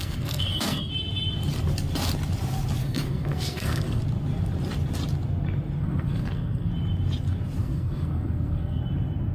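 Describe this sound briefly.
Plastic courier mailer being torn open and handled, with the clear plastic bag around the shirt crinkling.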